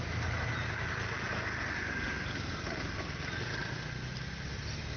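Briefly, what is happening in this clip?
Road traffic: vehicle engines running and slowly fading away.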